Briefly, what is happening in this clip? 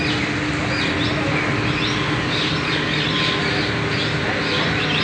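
Small birds chirping repeatedly in short high calls, over a steady low hum.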